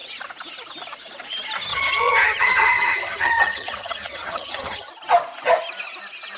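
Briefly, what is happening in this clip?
A flock of wild-type chickens clucking as they feed, with roosters crowing several times.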